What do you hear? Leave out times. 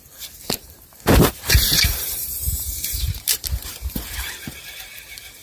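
Fishing rod and reel being handled through a cast.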